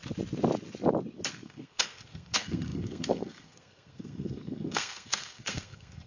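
A string of sharp cracks and lower knocks at irregular intervals, with a quieter gap near the middle.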